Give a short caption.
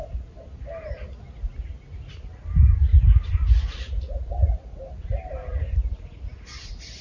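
Birds calling over and over in short clusters of low, wavering notes.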